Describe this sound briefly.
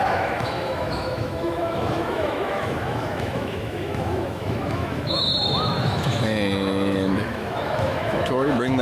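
A basketball being dribbled on a hardwood gym floor, with voices of players and spectators echoing in a large hall.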